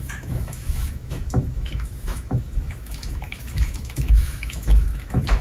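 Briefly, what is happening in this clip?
Silicone spatula stirring sticky glue slime in a glass bowl: faint, irregular wet squishes and light scrapes.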